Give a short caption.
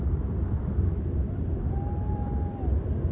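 Wind buffeting the microphone over the rush of open ocean and breaking surf, a heavy rumbling noise that swells and changes abruptly at several points.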